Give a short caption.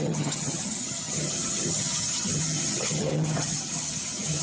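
CO2 laser cutter at work: a steady hiss of air blowing through the cutting head, with a quick run of short stepper-motor whines as the head traces small cuts.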